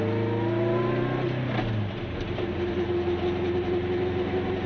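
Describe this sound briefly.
Goggomobil's two-stroke twin-cylinder engine heard from inside the car.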